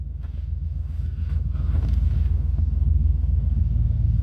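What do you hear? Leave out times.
1967 Dodge Coronet's engine idling with a steady, even low pulse, heard from inside the car.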